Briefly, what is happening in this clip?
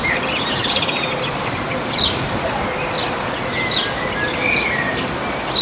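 Small birds chirping repeatedly over a steady background noise.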